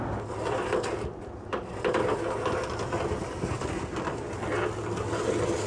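Pencil scratching around the inside of an aluminium daylighting tube onto OSB roof sheathing: a run of short scraping strokes with a few light knocks, over a steady low hum.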